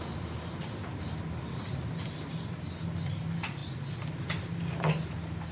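Mechanical pencil lead scratching on wood in quick repeated strokes, several a second, as dovetail lines are drawn along a dovetail marking block. A single light knock about four and a half seconds in.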